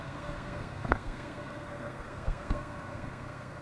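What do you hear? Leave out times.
Moped engine running steadily on the move, with several sharp knocks scattered through.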